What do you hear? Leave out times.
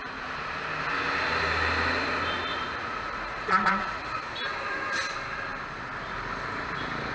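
A motorcycle riding in traffic on a wet road: a steady mix of engine, wind and tyre noise.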